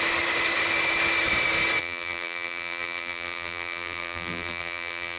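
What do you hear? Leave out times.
Diamond core drill motor running steadily with a constant whine, its bit boring out a chimney flue to a wider diameter.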